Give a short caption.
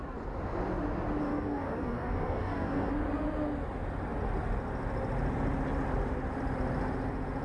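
Heavy diesel engines of earthmoving machinery (a bulldozer and dump trucks) running loud and steady, the engine pitch shifting as they work. A short run of faint, evenly spaced high beeps comes in late.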